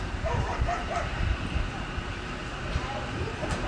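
Steady low rumble of open-air ambience with faint, brief voices of the people gathered around the roping box.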